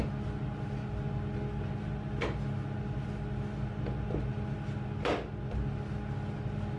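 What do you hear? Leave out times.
A heavy wooden rolling pin knocking and tapping on a wooden worktop as bread dough is rolled out.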